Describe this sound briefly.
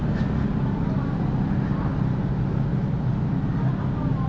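Kawasaki Z900's inline-four engine idling steadily through an aftermarket underbelly exhaust.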